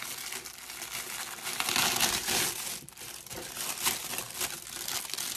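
Packaging crinkling and rustling as it is handled and pulled away from newly unboxed molds, a busy crackle of many small clicks, loudest about one and a half to two and a half seconds in.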